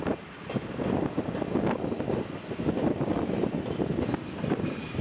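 Freight train of cement tank wagons rolling slowly past, a loud steady rumble of wheels on rail. Near the end a steady high-pitched squeal comes in: wheels or brake shoes squealing as the train brakes to a stop in the station.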